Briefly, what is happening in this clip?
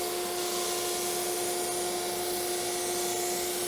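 Single-ended drum sander running with a steady hum, sanding a hardwood veneer slice that is still oversized down to thickness, with a hiss of abrasive on wood.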